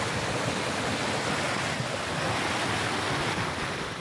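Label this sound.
waterfall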